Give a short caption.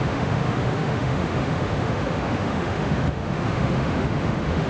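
Mountain stream cascading over boulders: a loud, steady rush of white water.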